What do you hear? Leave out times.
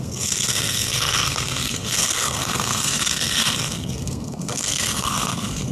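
Carbonized Twinkie halves, turned to brittle, porous charcoal, crushed and crumbled between the fingers: a dry, gritty crunching in two bouts.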